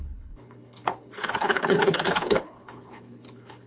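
Typing on a computer keyboard: a quick burst of keystrokes about one and a half seconds in, then a few separate clicks, over a low steady electrical hum.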